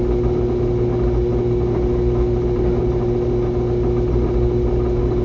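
Electric pottery wheel running with a steady motor hum.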